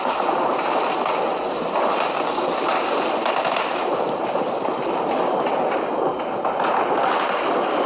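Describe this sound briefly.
Aerial fireworks going off continuously: a dense run of popping and crackling from many bursting shells.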